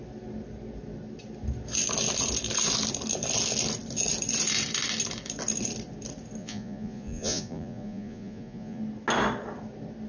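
Chocolate chips poured out over oatmeal cookie dough in a ceramic bowl: a dense crackling rattle for about four seconds, with a few loose ticks after it. Near the end comes one sharp knock, the loudest sound.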